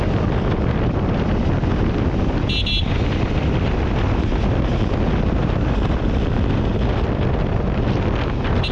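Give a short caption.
Steady wind rush and road noise while riding a motorcycle.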